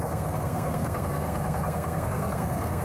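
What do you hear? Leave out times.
Kirloshkar single-cylinder diesel engine running steadily, driving a small mini thresher as bundles of straw are fed into its drum.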